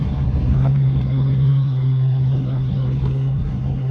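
A steady low motor hum with one held pitch, even throughout.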